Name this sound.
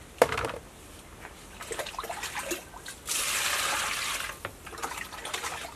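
water pouring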